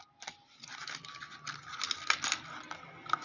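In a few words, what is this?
plastic wrap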